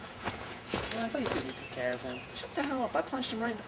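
A male voice talking without clear words, broken into short phrases. It is preceded by a few sharp knocks in the first second and a half.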